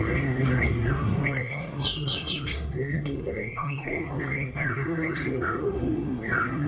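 White-rumped shama (murai batu) singing: a continuous run of fast, repeated down-slurred whistled phrases with a few sharp high notes about one and a half seconds in, over a low steady hum.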